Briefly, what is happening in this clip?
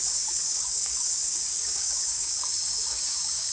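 A steady high-pitched hiss of creekside ambience, with a few faint splashes and knocks as hands work a hook line in shallow water.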